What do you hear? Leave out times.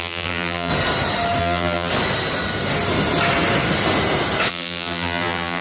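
Steady hum and whine of battery-assembly factory machinery.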